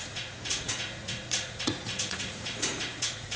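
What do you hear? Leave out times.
A spoon scooping and sprinkling loose substrate, making rapid, irregular crackles and ticks, over a steady low hum.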